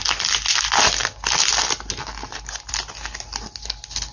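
Foil Pokémon booster pack wrapper crinkling as it is torn open by hand, with loud crackling in the first two seconds, then quieter rustles and a short crackle near the end as the cards are slid out.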